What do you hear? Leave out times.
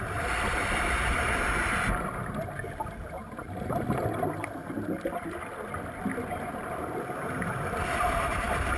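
Scuba diver breathing through an Ocean Reef integrated full-face mask, heard underwater: a steady bubbling rumble of exhaled air.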